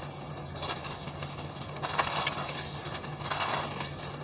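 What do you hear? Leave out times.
Dry, gritty sand-cement chunks crushed and crumbled by hand, with loose crumbs and powder falling onto a dusty floor.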